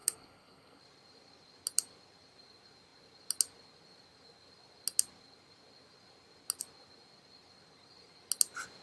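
Six computer mouse clicks, each a quick press-and-release pair, coming about every one and a half seconds. Each click places a node on an outline being traced in design software.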